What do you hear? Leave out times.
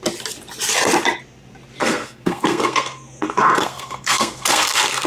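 Foil hockey-card packs being torn open and crinkled by hand, with the cards rustled and shuffled.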